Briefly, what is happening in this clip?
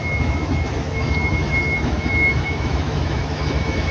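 GEU-40 diesel-electric locomotive braking to a halt and standing with its diesel engine running, a steady low rumble.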